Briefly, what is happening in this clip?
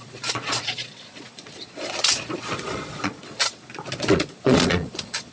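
Handling noise of gloved hands working around a Grizzly G0463 benchtop mill and its cables: scattered clicks, knocks and rustling.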